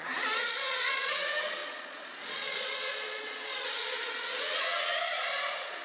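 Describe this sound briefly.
Two Kyosho V-One 1/10-scale nitro RC touring cars racing, their small glow-fuel engines whining high as they rev up and dropping off when the throttle is lifted, over and over. The pitch sweeps of the two engines overlap, and the sound dips a few times as they back off for corners.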